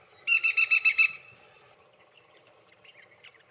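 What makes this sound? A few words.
woodpecker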